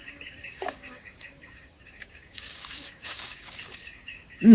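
Insects chirping and droning steadily in a high, even band. Near the end come two short, loud calls.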